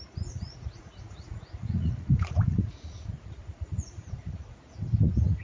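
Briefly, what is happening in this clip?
Small birds chirping faintly in many short, quick calls over quiet open-air ambience.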